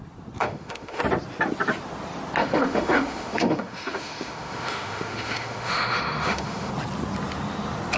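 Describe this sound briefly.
Metal clunks and clicks.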